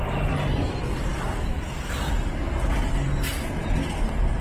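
Traffic and road noise heard from inside a moving car: a steady low rumble as buses and cars pass close by, with a brief hiss about three and a half seconds in.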